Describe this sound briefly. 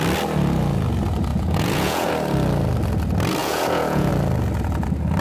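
Harley-Davidson Fat Bob V-twin running through an MTC aftermarket two-into-one exhaust.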